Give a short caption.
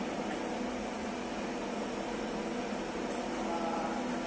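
Ship's engine-room machinery running with a steady drone and a hum of several even tones, with a few faint clinks.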